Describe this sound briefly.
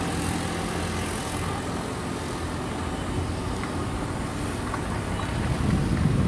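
Mitsubishi Colt L300 pickup's engine pulling steadily up a steep grade.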